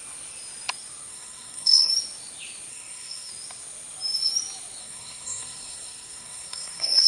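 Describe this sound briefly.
Oriental magpie-robin calling.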